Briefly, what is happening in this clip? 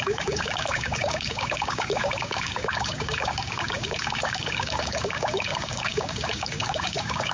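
Thin jet of water from a frog-statue fountain spout splashing steadily into the pool.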